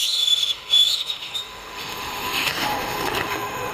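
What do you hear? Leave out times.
A 3.8 mm twist drill in a drill press cutting through a steel plate, the bit squealing with a high-pitched whine. There are three long squeals, each stepping down in pitch as the cut goes on, separated by short pauses with a few knocks.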